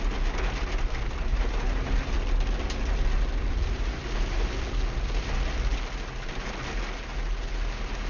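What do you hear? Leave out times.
Heavy rain drumming on a car's windshield and roof, heard from inside the cabin over a steady low rumble from the car.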